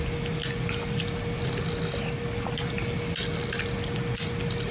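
Small wet mouth clicks and lip smacks, about eight short ones spread out, as a just-sipped drink is tasted, over a faint steady hum.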